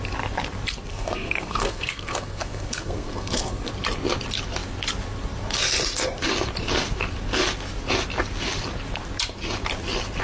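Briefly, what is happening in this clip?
Crisp, crunching bites and chewing of raw green mango slices, heard up close.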